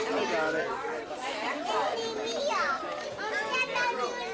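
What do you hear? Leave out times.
A group of young children chattering at once, many overlapping voices with no pause.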